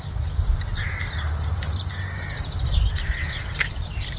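Crows cawing several times, each call short. A single sharp click comes about three and a half seconds in, over a steady low rumble.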